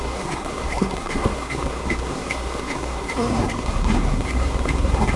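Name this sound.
car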